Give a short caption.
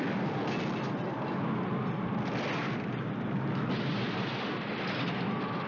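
Explosion blast.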